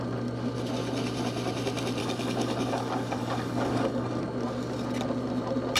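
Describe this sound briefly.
A drill press runs steadily, its 3/4-inch Forstner bit boring holes through wooden rails.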